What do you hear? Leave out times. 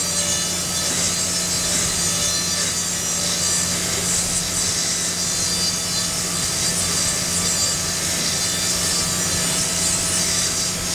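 High-speed air-turbine dental handpiece running steadily with a high whine, its straight fissure burr grinding into a typodont molar to cut and shape a Class I cavity.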